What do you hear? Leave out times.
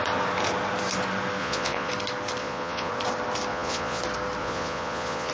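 A sheet of paper being folded and creased by hand, with scattered crinkles and sharp crackles at irregular moments. A faint steady hum runs underneath.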